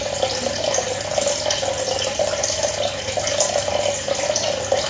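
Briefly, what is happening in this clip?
Aquarium aeration bubbling steadily, with small bubbles trickling and ticking at the water surface over a low steady hum.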